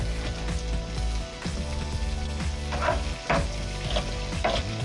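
Kitchen knife slicing a green bell pepper on a wooden cutting board, a run of sharp chops about two a second in the second half, over the steady sizzle of chicken heating in oil on a flat-top griddle.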